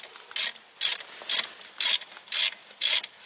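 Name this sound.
ratchet wrench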